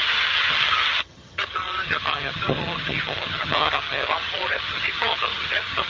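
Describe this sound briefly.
Air traffic control radio chatter on an airband receiver.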